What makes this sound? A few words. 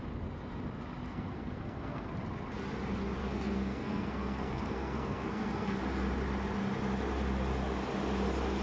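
boat engine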